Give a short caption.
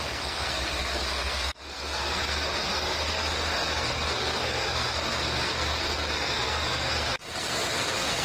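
A shallow stream runs over stones and gravel in a steady rush of water.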